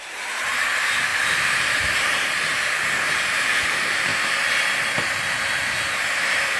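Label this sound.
heat gun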